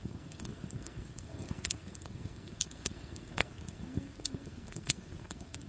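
Campfire crackling: sparse, irregular sharp pops and snaps over a faint background hiss.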